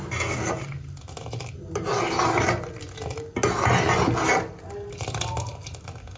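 Steel ladle scraping and clinking against the inside of a steel pot while stirring milky makhana kheer, in three bursts of stirring, then quieter near the end.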